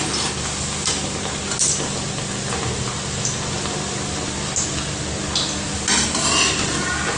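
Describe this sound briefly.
Mathri deep-frying in a kadhai of lightly heated oil on a low-to-medium flame, with a steady soft sizzle. A perforated steel skimmer stirs and turns them, clinking against the pan a few times.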